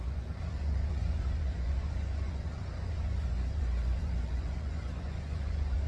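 A steady low mechanical hum, like a motor running, with no other events.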